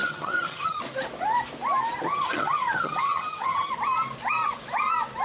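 A litter of young puppies whining and yelping together, many short rising-and-falling cries overlapping at several a second: hungry puppies waiting to be fed. One sharp knock about halfway through.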